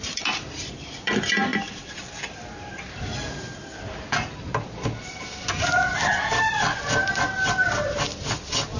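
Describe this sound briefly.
Clicks and knocks of hard plastic and metal as the control box of an old electric fan is taken apart by hand.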